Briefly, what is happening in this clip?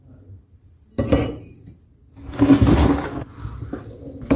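Utensil handling at a nonstick frying pan as a dorayaki pancake is lifted and turned.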